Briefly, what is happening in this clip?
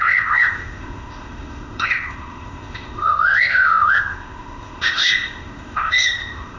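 Pet cockatiels calling and whistling: about a dozen short calls spread out, some quick rising squawks and some warbling whistled phrases.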